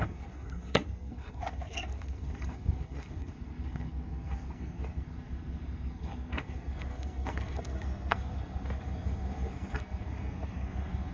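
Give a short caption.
Outdoor background rumble with scattered short crunches and clicks of footsteps on gravel.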